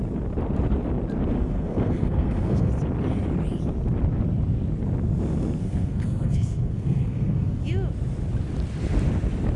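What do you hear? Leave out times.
Wind buffeting the camcorder microphone: a steady low rumble with no distinct events.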